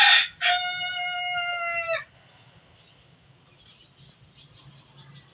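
Rooster crowing once: a short harsh opening, then a long held note that drops slightly as it ends, the whole crow lasting about two and a half seconds.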